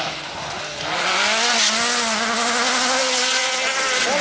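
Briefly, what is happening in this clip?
Small hatchback rally car passing at speed on a snowy stage, its engine revving hard.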